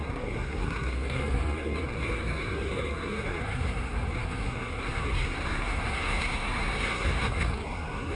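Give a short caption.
Motor scooter engine running steadily at cruising speed, with wind buffeting the microphone.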